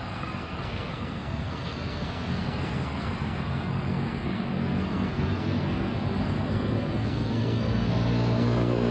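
Continuous rushing wind and movement noise on a handheld phone microphone carried by a runner. A steady low drone builds up about halfway through and is loudest near the end.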